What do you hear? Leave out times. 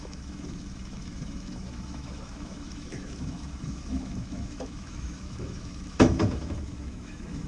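Water splashing and trickling around a hooked trout being played at the boat's stern, over the steady low hum of the boat's motor.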